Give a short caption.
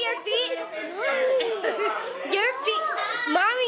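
A group of people talking and calling out over one another in high, excited voices, so that no single speaker stands out.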